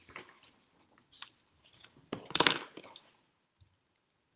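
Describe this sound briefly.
Paper being handled on a desk.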